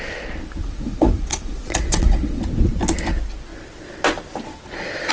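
Irregular small clicks and taps of a Phillips screwdriver and the plastic parts of a Thetford C250 toilet cassette's blade mechanism as the screw that holds the blade is undone and taken out.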